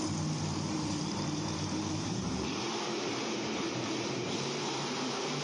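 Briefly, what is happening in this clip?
Monster truck engine running loud and steady.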